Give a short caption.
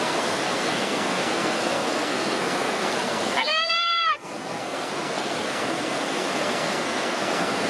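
Whitewater rapids rushing steadily.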